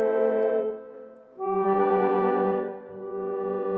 Eglise, Niévroz, France - Playing the harmonium in the church
Tech Note : Sony PCM-M10 internal microphones.